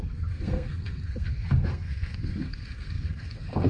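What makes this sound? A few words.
water lapping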